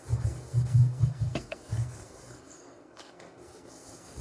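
A stainless steel sink drainboard being scrubbed with baking soda paste: a run of uneven rubbing strokes over the first two seconds, with a sharp click about one and a half seconds in, then quieter.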